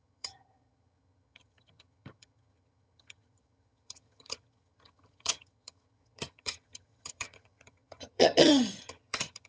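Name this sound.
glass handling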